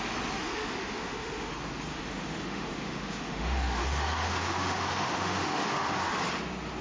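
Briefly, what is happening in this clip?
Heavy tanker truck's diesel engine pulling slowly up a steep wet bend, struggling on the slippery climb, under a steady hiss of rain and wet tyres.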